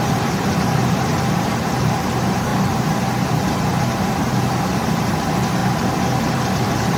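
Steady low hum with an even hiss, unchanging and without distinct events.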